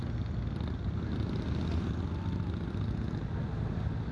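Honda Valkyrie F6C's flat-six engine running steadily under way, a continuous low rumble mixed with road and wind rush at the handlebar microphone.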